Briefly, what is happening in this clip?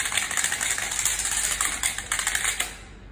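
Translucent plastic building tiles toppling one after another in a long domino chain.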